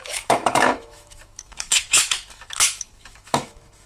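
A third-generation Glock pistol being taken apart by hand to get at its flat recoil spring: a series of sharp metallic clicks and clacks, two of them with a brief ring.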